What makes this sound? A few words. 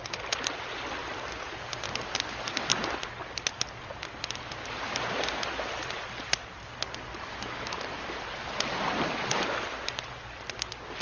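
waves and campfire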